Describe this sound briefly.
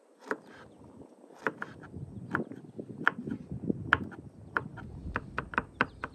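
Kitchen knife chopping garlic cloves on a wooden cutting board.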